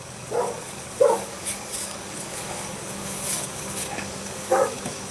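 Paper towel and a cotton gauze bandage rustling and crackling faintly as they are handled and wrapped around a cured pork loin. Three short yelp-like sounds stand out, about a second apart near the start and once more near the end.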